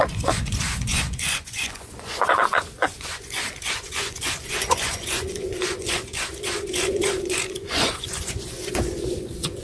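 Repeated squirts of a hand trigger spray bottle spraying poultry mite spray onto a hen's legs: short sharp hisses, two to four a second, with a louder burst about two and a half seconds in.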